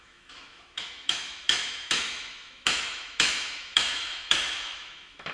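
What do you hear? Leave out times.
Hammer driving a steel wedge into the gap at the edge of a steel security door, opening it up for a forced-entry leverage test. Sharp metallic blows with a short ring.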